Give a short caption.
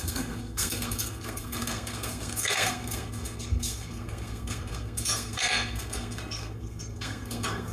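African grey parrot's beak clicking and tapping against stainless steel cage bars and a water bottle, in scattered short clicks with a few sharper, louder ones.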